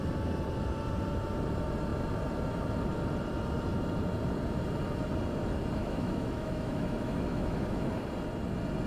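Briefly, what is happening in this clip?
2023 Sur-Ron X electric dirt bike riding along a paved road: its electric drivetrain gives a steady whine under heavy wind rush on the microphone.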